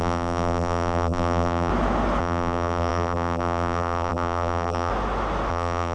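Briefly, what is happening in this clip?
Diesel engine of a Class 43 HST power car (43143) running as the train pulls in slowly along the platform.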